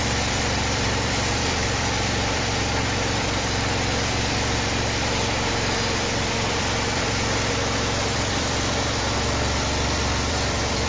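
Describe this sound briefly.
Small single-cylinder petrol engine converted to run on LPG, running steadily while driving a mini paddy huller.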